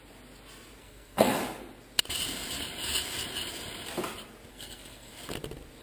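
Sudden loud thump about one and a half seconds in, then a sharp click and a run of uneven knocks and rustling, as a handheld camera is moved and set down on a hard floor.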